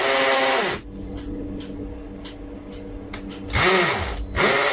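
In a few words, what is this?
drill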